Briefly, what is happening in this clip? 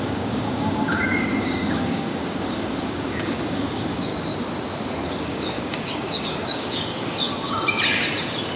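Evening ambience of a forest pond: birds and insects calling over a low steady background hum.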